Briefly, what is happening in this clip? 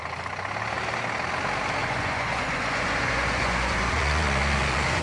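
Scania 380 hook-lift truck's 11-litre six-cylinder diesel running as the truck drives past, growing steadily louder as it nears.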